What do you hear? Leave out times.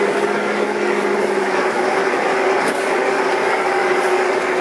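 Karosa B941 articulated city bus's diesel engine running under way, heard from on board, over steady road noise.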